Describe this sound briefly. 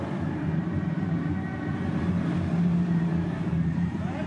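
A motor vehicle's engine running with a steady low hum that swells and fades, under the voices of people in the street.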